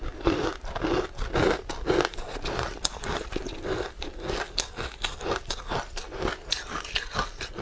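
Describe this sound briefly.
Close-miked biting and chewing of green powder-coated blocks: dry, crackly crunches in a steady chewing rhythm, with a few sharper, louder bites.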